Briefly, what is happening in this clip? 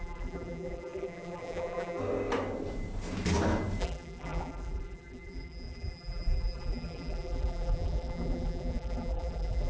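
Otis 2000VF traction elevator's automatic sliding doors running.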